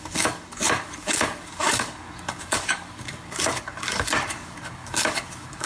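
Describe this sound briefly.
Large kitchen knife chopping celery on a wooden cutting board.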